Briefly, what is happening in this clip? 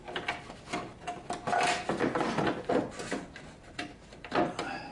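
Car front grille vent and its bracket being pushed and worked into place by hand, giving irregular rubbing, scraping and clicking.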